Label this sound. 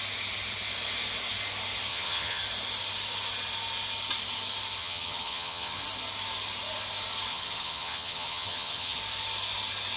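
welding arc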